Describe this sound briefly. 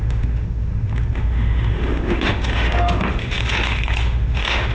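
Unboxing handling noise: scattered clicks and rustles of a cardboard box being opened and reached into.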